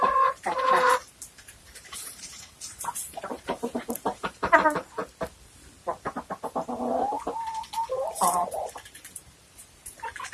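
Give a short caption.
Domestic hens and a rooster clucking while they feed, over many sharp clicks of pecking.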